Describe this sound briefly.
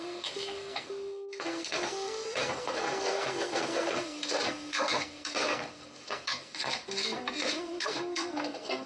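Food sizzling as it fries in a pan, with a spoon stirring and scraping against the pan.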